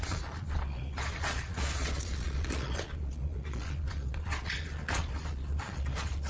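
Fresh banana leaves rustling and crackling as they are lifted, laid flat and smoothed by hand, in quiet scattered crinkles and soft clicks.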